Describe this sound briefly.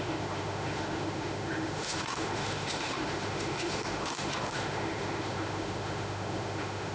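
A few faint clicks and light taps of small objects being handled.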